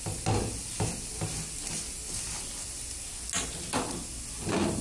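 Spatula stirring toasted panko-and-coconut crumbs in a nonstick frying pan, with a handful of sharp knocks of the spatula against the pan, loudest in the second half, over a faint sizzle of the crumbs frying in butter.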